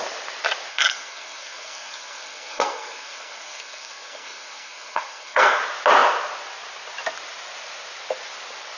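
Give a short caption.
Hammer blows on wood inside a small log cabin: about ten irregular strikes, some single and light.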